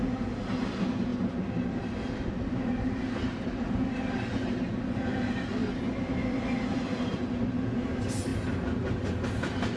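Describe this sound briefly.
Double-stack container train's well cars rolling past close by: a steady loud rumble of steel wheels on rail, with repeated clicks and clacks from the trucks.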